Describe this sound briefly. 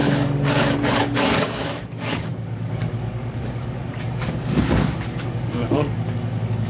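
Cordless drill boring holes through an OSB board in several short runs, the bit grinding through the wood strands. These are starting holes for a jigsaw blade.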